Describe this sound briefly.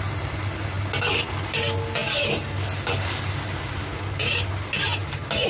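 Mushrooms and beef strips sizzling in a hot wok while a metal spatula stirs them, scraping and clanking against the wok in several quick runs.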